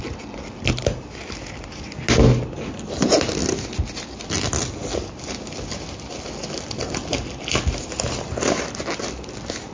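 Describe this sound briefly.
Clear plastic shrink wrap being torn and peeled off a cardboard Blu-ray box set.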